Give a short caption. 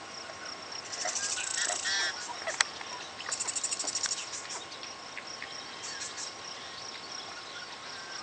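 A quiet marsh chorus under yellow-headed blackbirds: a steady high-pitched pulsing trill runs throughout.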